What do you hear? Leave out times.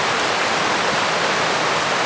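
Steady rushing of water, an even hiss that holds unchanged throughout, with a few faint ticks over it.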